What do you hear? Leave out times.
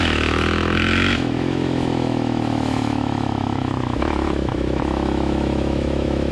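Yamaha Raptor 700R ATV's single-cylinder engine running under way. Its pitch shifts up and down several times with throttle and gear changes.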